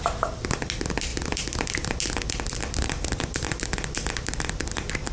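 Fast tapping of long fingernails on a plastic lip gloss tube right at the microphone: a rapid, irregular run of sharp clicks.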